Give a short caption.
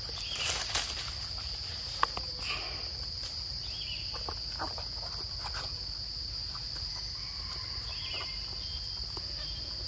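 Steady high-pitched insect drone.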